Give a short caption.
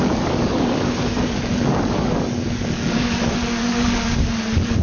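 FPV drone's electric motors and propellers humming at a steady pitch, picked up by the onboard camera.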